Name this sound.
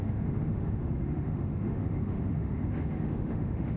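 airplane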